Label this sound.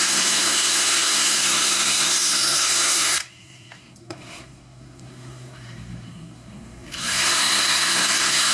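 cordless drill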